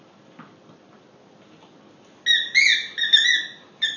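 A dog's squeaky rubber ball being chewed, giving a quick run of high-pitched squeaks from about halfway in.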